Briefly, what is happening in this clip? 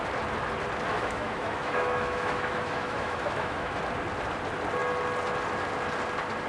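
Heavy thunderstorm rain pouring steadily.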